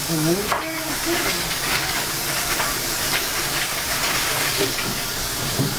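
Kitchen tap running steadily into the sink with a loud, even hiss, with water splashing over a metal pot.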